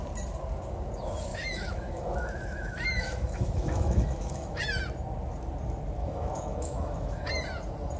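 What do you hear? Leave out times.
A bird calling repeatedly outdoors.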